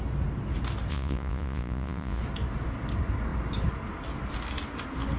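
Crinkling of a plastic snack bag being handled and crunchy snacks being chewed close to the microphone: a run of sharp, irregular clicks and crackles over a steady low background rumble.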